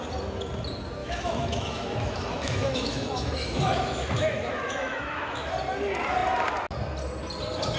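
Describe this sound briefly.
Live basketball game sound in a large indoor gym: a basketball bouncing on the hardwood court as players dribble, with indistinct shouting voices from players and the bench.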